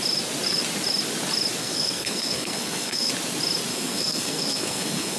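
A cricket chirping steadily, about two short high chirps a second, over a faint hiss, with a few faint clicks about two to three seconds in.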